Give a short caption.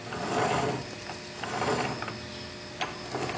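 Cast-iron Ford Model A transmission case being turned by hand on its stand.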